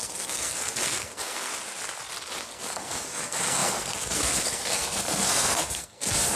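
Plastic bubble wrap crinkling and rustling as it is handled and stuffed into a cardboard box, with a short pause about five and a half seconds in.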